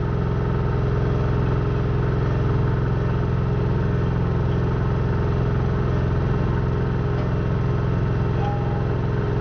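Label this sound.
construction machine engine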